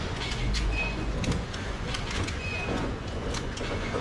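Clear plastic clamshell fruit boxes being pressed and snapped shut by hand, a run of short crisp clicks and crinkles, over a low rumble of passing traffic that swells about a second in.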